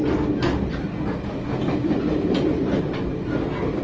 Qidu Dist., Keelung City - In the train compartment joint passage
In the train compartment joint passage, Traffic sound
Binaural recordings, Sony PCM D100+ Soundman OKM II